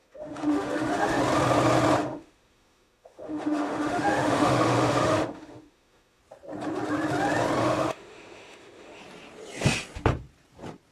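Electric sewing machine stitching a double-folded hem in three runs of about two seconds each, separated by short pauses. At the start of each run the motor's whine rises in pitch as it speeds up, then holds steady. Near the end come a few knocks and handling clicks.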